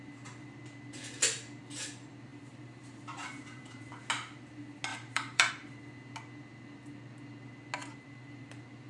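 Spoon and dishes clinking and knocking in scattered single strikes while sauce is scooped out, with a quick run of louder clinks about three and a half to five and a half seconds in.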